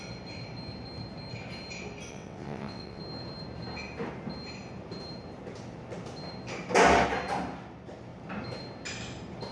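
High-pitched beeps in dashes of uneven length from a Winterhalter PT-M glasswasher's touchscreen control panel as its parameter arrow is pressed repeatedly. A loud thump comes about six and a half seconds in.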